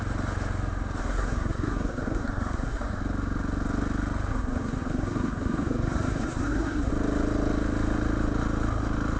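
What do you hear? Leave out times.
Trail motorcycle engine running steadily while riding along a muddy lane.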